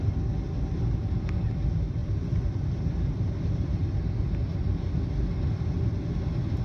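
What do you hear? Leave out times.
Jet airliner's wing-mounted turbofan engine at takeoff power, heard from inside the cabin as a loud, steady low rumble with a faint whine above it, through the takeoff roll and climb-out.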